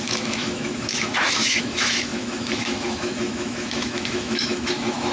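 Plastic parts packets rustling and crinkling as they are handled, with two short rustles about one and one and a half seconds in, over a steady low hum.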